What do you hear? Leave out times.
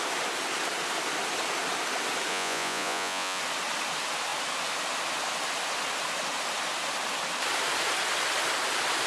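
Fast stream water rushing over rocks and small cascades, a steady, loud rush whose tone changes abruptly a few times.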